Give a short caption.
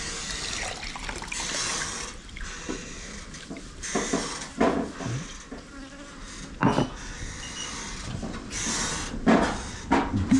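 Tea poured from a stainless-steel vacuum flask into a mug, with knocks and clicks as the flask and its cap are handled on a wooden table.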